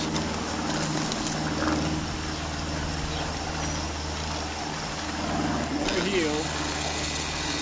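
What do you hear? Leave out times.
An engine idling steadily with a low, even hum, and faint indistinct voices over it.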